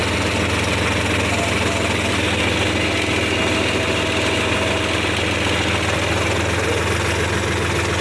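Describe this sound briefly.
Sonalika S50 tractor's diesel engine idling steadily.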